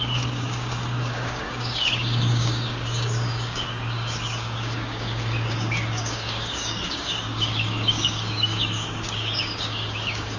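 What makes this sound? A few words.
birds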